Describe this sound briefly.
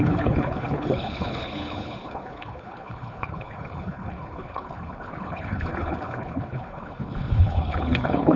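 Underwater water noise with gurgling, as picked up by a camera on a dive.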